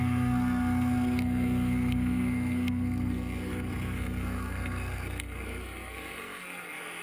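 Honda ATC 110 three-wheeler's small single-cylinder four-stroke engine running at a steady speed, then the revs fall away about halfway through and it runs much quieter near the end.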